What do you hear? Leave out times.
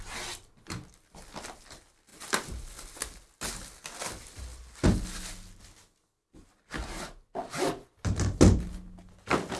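Packaging of a card hobby box being handled: plastic shrink-wrap rustling and cardboard scraping as the box is unwrapped and its inner case slid out of the outer sleeve. Several hollow thunks of the box knocking on the table.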